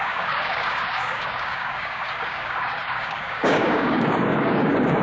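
Steady rushing noise with no clear pitch, which jumps suddenly louder and deeper about three and a half seconds in.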